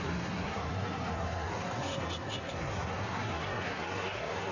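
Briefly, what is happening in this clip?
Steady freeway traffic noise, with tyres on a wet road.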